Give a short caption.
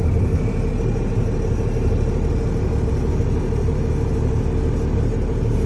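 Heavy truck's diesel engine idling steadily, heard from inside the cab.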